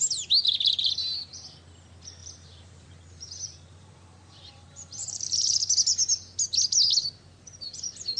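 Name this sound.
bird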